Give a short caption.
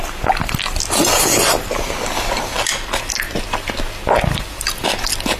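Mouth sounds of eating soft pork brain in chili sauce.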